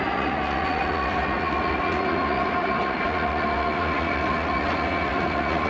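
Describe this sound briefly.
A Class 66 diesel locomotive's two-stroke V12 engine running as the locomotive passes at low speed, with a steady whine over the engine noise.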